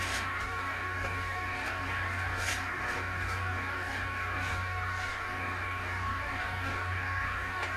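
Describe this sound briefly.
Steady electrical hum and hiss with a couple of faint steady tones.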